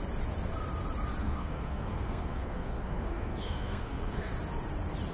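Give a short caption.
Steady, high-pitched drone of insects over a low outdoor rumble, with a few faint short chirps here and there.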